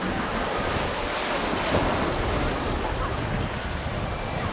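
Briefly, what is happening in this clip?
Atlantic surf washing onto the beach in a steady rush, with wind buffeting the microphone.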